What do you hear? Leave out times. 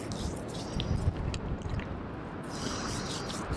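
A hand rubbing balm into the coarse hair of a draught horse's lower leg.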